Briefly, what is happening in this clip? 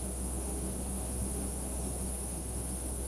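Steady hiss of a compressed-air paint spray gun spraying continuously, over the steady low drone of the spray booth's extraction fans.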